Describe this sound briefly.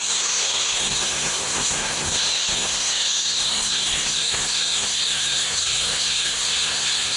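Power tool running with a loud grinding hiss, its motor note sagging and recovering again and again as it is pressed to the work.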